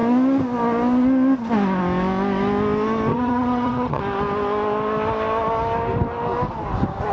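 Ford Escort Mk2 rally car's engine at full throttle as it drives away. The pitch drops at upshifts about one and a half and three and a half seconds in and climbs between them, and the engine fades with distance near the end.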